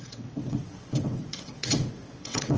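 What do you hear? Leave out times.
Irregular light clicks, taps and scrapes of a small screwdriver and fingertips prying at the plastic brush holder and spring of an angle grinder, trying to free a worn carbon brush that is stuck.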